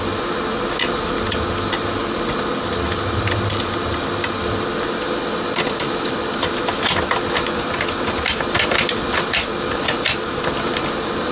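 Small screws and a screwdriver clicking and tapping against a metal equipment front panel as the screws are fitted: scattered sharp clicks, sparse at first and coming thick and fast in the second half.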